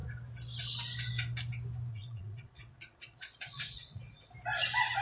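Shrink-wrapped phone box crinkling and clicking as it is handled, over a steady low hum. A bird calls near the end, the loudest sound.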